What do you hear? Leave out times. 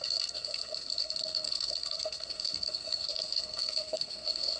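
Underwater sound picked up by a camera in its waterproof housing.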